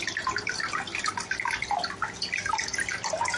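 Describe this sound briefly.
Water from a Nano Cube 60 aquarium's filter outlet trickling and splashing into the tank in a continuous patter of small drips, over a faint steady pump hum.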